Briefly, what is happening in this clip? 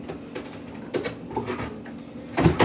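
A drawer being opened and shut, with scattered knocks and clatter of things being moved about as a makeup palette is fetched from it.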